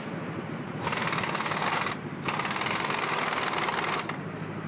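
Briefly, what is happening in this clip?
A power tool with a fast rattling stroke runs in three bursts.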